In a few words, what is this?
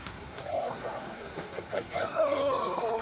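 shouting voices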